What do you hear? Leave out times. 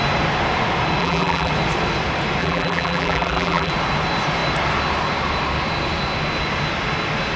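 Jet engines of a Boeing 767-300ER landing and rolling out.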